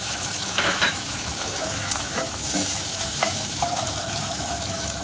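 Soy sauce and vinegar sizzling in hot oil with chopped garlic and green chillies in a saucepan, as a spoon stirs it. A steady hiss, with a few light knocks of the spoon against the pot.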